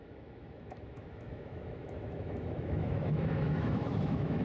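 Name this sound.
train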